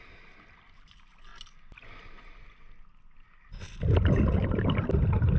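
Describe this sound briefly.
A scuba diver breathing through a regulator, heard underwater.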